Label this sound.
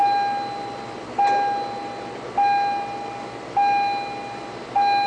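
warning beeper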